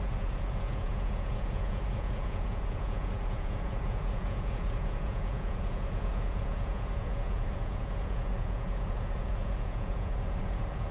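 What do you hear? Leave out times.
Ore train running: a steady, low rumble of diesel locomotive engines and wheels on rail.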